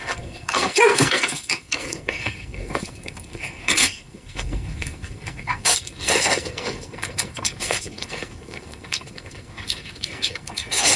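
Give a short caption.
Eating sounds at a table: irregular short clicks and smacks of chopsticks against plates and bowls, mixed with chewing and slurping of noodles.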